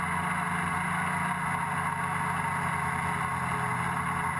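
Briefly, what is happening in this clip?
Radio-controlled helicopter's motor and rotor running steadily, heard from the camera on board.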